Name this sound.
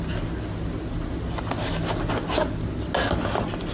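cardboard box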